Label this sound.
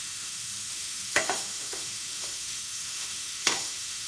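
frying onions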